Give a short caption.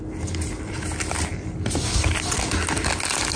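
Trading-card pack wrappers being crinkled and torn open by hand.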